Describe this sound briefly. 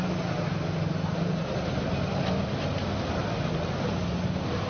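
A steady low engine drone, with a few faint clicks.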